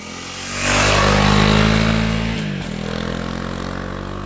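Honda CRF300L's single-cylinder four-stroke engine as the bike rides past on a lane. The engine note builds to its loudest about a second in, dips briefly in pitch around halfway, then runs on steadily as the bike pulls away.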